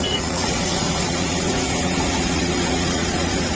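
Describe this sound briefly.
Self-propelled chip spreader running as it lays stone chips: a steady engine drone under a continuous hiss.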